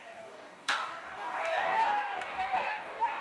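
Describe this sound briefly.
Voices calling out around a baseball field throughout, broken by sharp pops of pitched balls smacking into the catcher's mitt.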